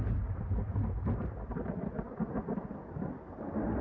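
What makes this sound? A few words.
thunder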